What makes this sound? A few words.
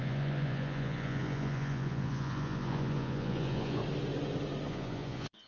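engine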